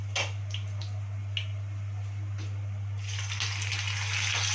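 Hot ghee and oil in a frying pan popping and spitting now and then. About three seconds in, a piece of duck goes into the fat and it breaks into a loud, steady sizzle.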